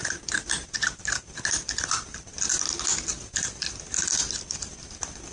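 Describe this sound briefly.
Cat crunching and chewing food.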